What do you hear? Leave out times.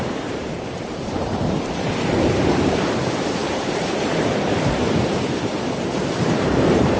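Ocean surf washing in.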